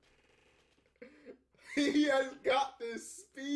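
Speech: an anime character's voice speaking Japanese in short phrases, starting about a second in.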